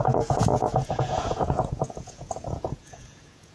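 Rustling, scuffing handling noise of movement over dry leaf litter. It is dense for the first couple of seconds and dies away about three seconds in.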